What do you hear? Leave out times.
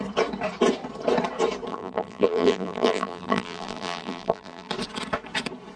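A person slurping rice noodles in mapo tofu sauce and chewing, close to a clip-on microphone: irregular wet slurps and short mouth clicks and smacks.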